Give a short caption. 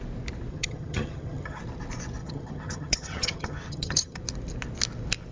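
Small clicks and scratches of fingers handling and fastening small metal bolts, washers and nuts on 3D-printed plastic parts, over a steady low hum.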